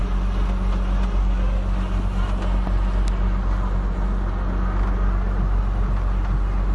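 A vehicle's engine running steadily: a constant low drone and hum with no change in speed.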